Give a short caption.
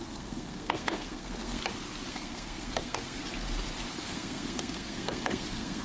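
Shop-kitchen cooking sounds: a steady sizzle of food frying, with frequent sharp clicks and knocks of utensils.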